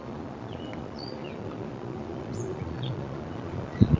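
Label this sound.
wind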